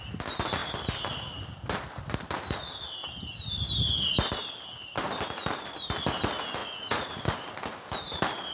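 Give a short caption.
Fireworks and firecrackers going off again and again.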